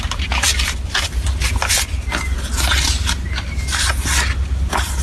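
Rustling and crinkling of coffee-dyed paper as journal pages are turned and tucked tags and envelopes are handled, in a string of short scuffs with a sharp tap about four and a half seconds in.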